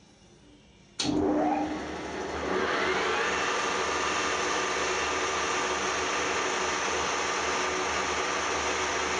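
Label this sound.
lathe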